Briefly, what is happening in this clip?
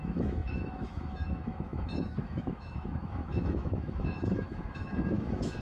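Illinois Central 3108 diesel locomotive pulling a short freight train slowly toward the listener, its engine running and its wheels clicking over jointed rail, with horn sounding.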